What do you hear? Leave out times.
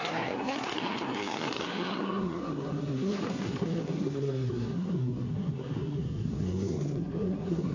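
Car engines revving and accelerating hard, the engine note climbing in pitch and dropping back between runs.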